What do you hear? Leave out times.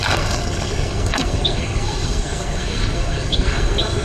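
Water sloshing and splashing as someone wades in a pond and pulls weeds from a bamboo fish trap by hand, with scattered bird chirps over a faint steady background noise.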